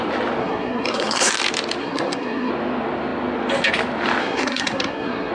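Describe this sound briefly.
A steady mechanical hum with a few close scraping, rustling noises over it.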